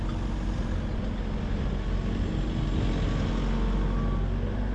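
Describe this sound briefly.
City road traffic with a heavy vehicle's engine running close by.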